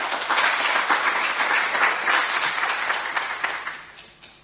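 Audience applauding, a dense patter of many hands clapping that fades out near the end.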